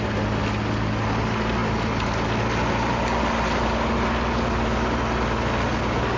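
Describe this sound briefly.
Diesel engine of a 6x6 Mercedes-Benz trial truck working under load as it crawls up a steep rocky slope.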